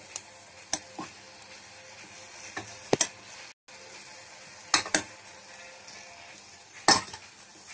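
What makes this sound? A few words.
frying pan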